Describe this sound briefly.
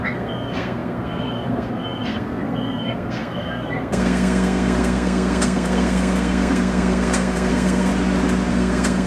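Truck engine idling steadily, with scattered knocks from boxes being handled.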